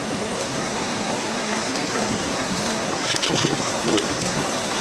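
Wind rushing over the microphone while riding a bicycle, with steady tyre and road noise. About three seconds in there is a brief high rattle.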